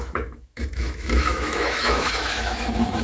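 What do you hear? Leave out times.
A hand tool scraping and shaving wood along the barrel channel of a wooden rifle stock, in uneven runs of strokes with short pauses between them.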